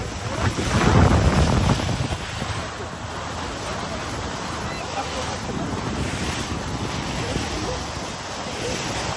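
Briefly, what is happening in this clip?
Wind rushing over the microphone with sea water washing against a boat's hull on open water.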